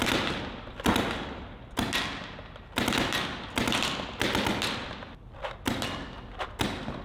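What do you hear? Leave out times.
Paintball marker firing in quick bursts of two to four shots, burst after burst, each sharp and echoing in a large indoor hall.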